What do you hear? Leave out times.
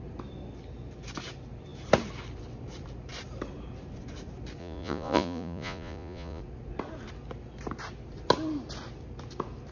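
Tennis racquets striking the ball in a baseline rally on a clay court.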